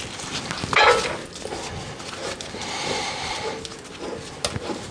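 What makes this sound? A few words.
pipe threading machine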